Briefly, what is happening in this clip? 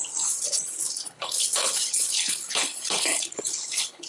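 Onion pakora batter deep-frying in hot oil in an aluminium kadhai.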